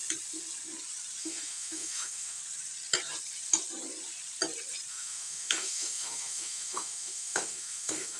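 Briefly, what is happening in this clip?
Chicken and potato pieces sizzling in hot oil in a wok, stirred with a metal spatula that scrapes and knocks against the pan.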